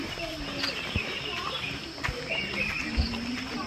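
Rural outdoor ambience: a steady high buzz of insects with birds chirping on and off. A few soft thumps are heard along the way.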